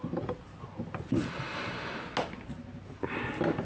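Pliers gripping and straining at a very tightly done-up fastener on a Makita 9565 angle grinder's metal gear head: three sharp metal clicks about a second apart, with faint scraping between them.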